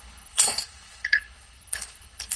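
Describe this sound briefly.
Lock picks and a tension wrench clicking and clinking against a brass Corbin padlock as they are handled and worked into the lock: a series of sharp metallic clicks.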